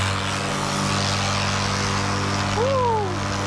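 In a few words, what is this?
paramotor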